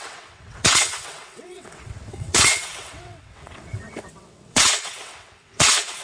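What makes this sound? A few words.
rifle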